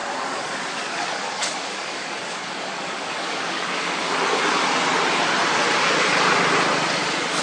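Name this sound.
vehicle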